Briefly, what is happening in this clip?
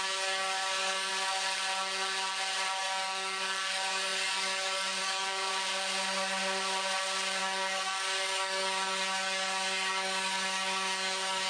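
T-Motor U13 100kV brushless motor spinning a 29-inch three-blade carbon propeller at full throttle: a steady, unwavering drone with a strong low hum and a stack of whining overtones over a rush of air from the prop.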